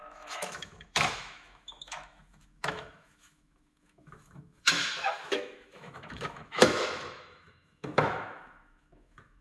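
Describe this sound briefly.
A flat steel bar being set and clamped in a metal-cutting saw's vise.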